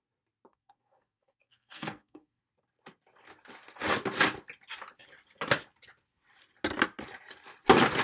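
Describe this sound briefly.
Cardboard and paper packaging being torn open, in a series of short rips and rustles.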